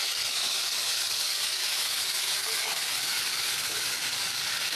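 Loud sizzling of tamarind extract hitting a kadai of hot sesame oil and tempering spices, a steady hiss that eases slightly towards the end.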